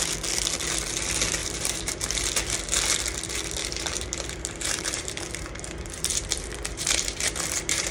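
Plastic packaging being handled and pulled open by hand: a run of irregular crackling rustles.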